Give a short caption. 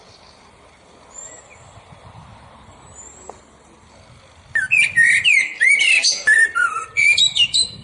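Common blackbird (Turdus merula) singing.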